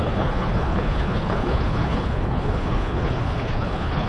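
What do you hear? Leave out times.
Steady road noise from riding in traffic: a low wind rumble on the microphone with motorcycle and scooter engines running alongside.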